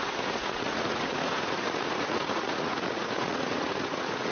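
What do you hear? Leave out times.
Heavy monsoon rain falling steadily on leaves and rock: a dense, unbroken hiss.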